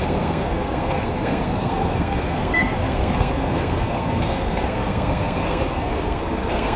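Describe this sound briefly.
Wind buffeting the microphone: a steady low rumble.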